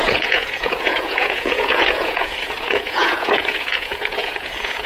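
Gravel bike tyres rolling over a loose gravel-and-dirt road: a steady crunching crackle with many small clicks and rattles.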